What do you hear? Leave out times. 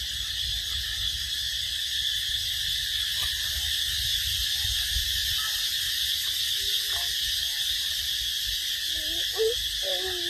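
A steady, high-pitched insect chorus droning throughout.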